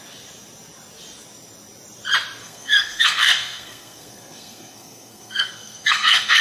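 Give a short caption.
Amazon parrot calling.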